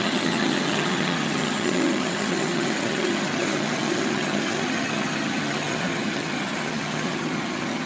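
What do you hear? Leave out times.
Loram rail grinder at work: a steady drone from its engines under a rough, even hiss of grinding stones on the rail.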